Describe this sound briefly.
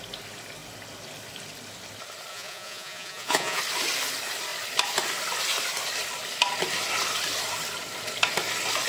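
Onion purée and whole spices frying in hot oil in a pressure cooker, with a few scattered clicks.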